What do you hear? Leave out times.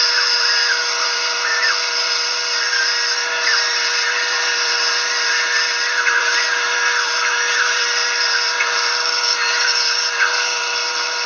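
Band saw running while cutting a curved outline through a hardwood board: a steady whine with held tones and a high hiss, wavering slightly as the wood is fed into the blade.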